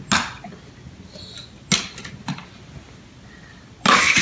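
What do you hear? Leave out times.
A few sharp clicks and knocks of small plastic and die-cast toy cars and track pieces being handled.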